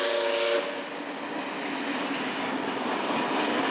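Steam locomotive whistle sounding a chord of several notes that cuts off about a second in. Then the steady running noise of passenger carriages rolling past on the rails.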